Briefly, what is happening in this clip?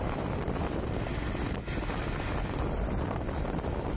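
Wind buffeting the microphone on a motorcycle riding at road speed, over the motorcycle's engine and tyre noise.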